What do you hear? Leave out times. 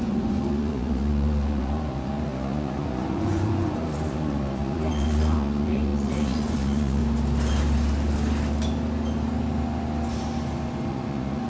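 Inside an Orion VII city bus under way: a steady diesel engine drone with road noise.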